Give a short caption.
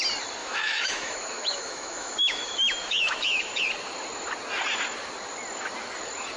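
Birds chirping and calling: many short chirps and quick down-sweeping whistles, irregular and overlapping, over a steady faint background hiss.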